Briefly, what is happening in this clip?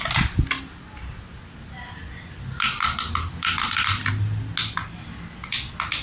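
Irregular plastic clicks, taps and rattles from a toy RC car's body and battery compartment being handled.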